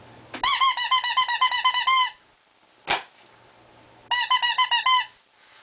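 Rubber squeeze toy squeezed over and over: a run of rapid squeaks, about seven or eight a second, for about a second and a half, then a single sharp click, then a shorter run of squeaks near the end.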